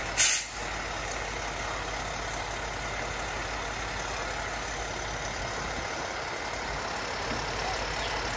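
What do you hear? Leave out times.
Fire engine's diesel engine idling steadily.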